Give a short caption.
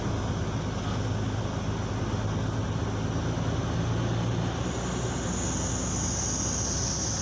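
Heavy diesel truck engine running steadily, heard from inside the cab while the truck drives slowly.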